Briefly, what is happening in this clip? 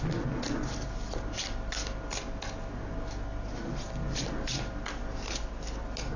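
Tarot cards being shuffled by hand, hand to hand, in an overhand shuffle.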